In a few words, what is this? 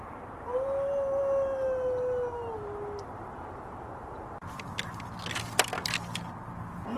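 howl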